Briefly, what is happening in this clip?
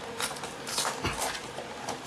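A few light clicks and taps as a small cardboard blind box is handled and opened.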